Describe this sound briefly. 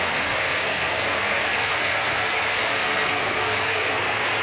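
Large horizontal band sawmill with a wide hard-alloy-toothed blade running and cutting lengthwise through a big hardwood log. It makes a steady, even noise throughout.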